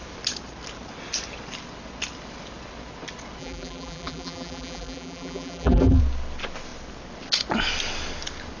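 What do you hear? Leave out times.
A person drinking from a large plastic cola bottle, with faint swallowing and handling clicks.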